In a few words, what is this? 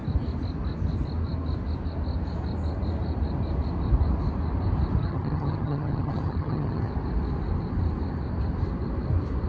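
insect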